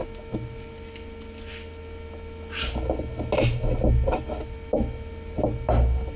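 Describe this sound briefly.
Plywood boards with cut-out bottle holes knocked, shifted and set down on a wooden workbench.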